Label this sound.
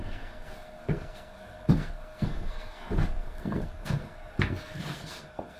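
footsteps and handling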